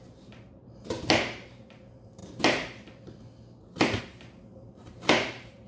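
Knife cutting an onion on a plastic cutting board: five slow, evenly spaced strokes, about one every second and a half.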